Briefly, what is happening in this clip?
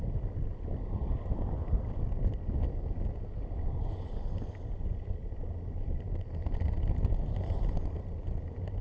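Wind noise on a cycling headcam's microphone while riding, over the hiss of cars' tyres on a wet road as they pass.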